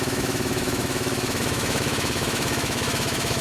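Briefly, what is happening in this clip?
Royal Enfield Bullet 500's single-cylinder four-stroke engine running steadily at cruising speed, heard from the bike itself as a fast, even pulsing beat, over a steady hiss of wind and road noise.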